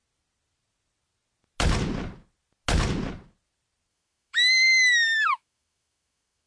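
Two gunshots about a second apart, each dying away quickly, then a woman's high-pitched scream lasting about a second and dropping in pitch at the end.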